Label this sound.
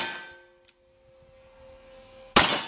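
revolver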